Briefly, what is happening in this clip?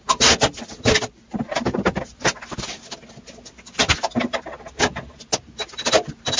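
Irregular clicks, knocks and scrapes from handling tools and a toaster oven's sheet-metal casing during reassembly.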